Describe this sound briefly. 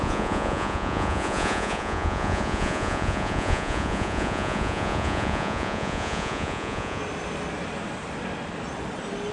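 Street traffic.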